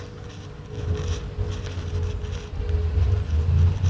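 Low, uneven rumble of a jet aircraft passing overhead, swelling toward the end, with a faint steady whistle. Crackling and rubbing from the camera being handled lie over it.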